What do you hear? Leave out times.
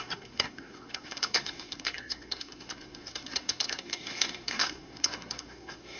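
Hand screwdriver tightening a terminal screw on a metal pull-station mounting bracket: a run of irregular light clicks and taps as the tip works the screw, over a faint steady hum.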